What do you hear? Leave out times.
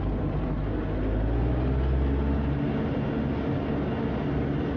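A farm tractor's diesel engine running under load as it pulls a disc harrow through ploughed soil, its pitch stepping up and down.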